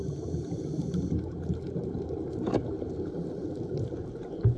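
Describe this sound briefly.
Scuba diver breathing through a regulator underwater, heard through the camera housing.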